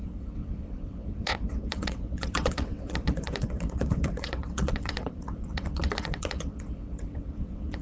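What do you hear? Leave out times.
Typing on a laptop keyboard, picked up close by the laptop's own microphone.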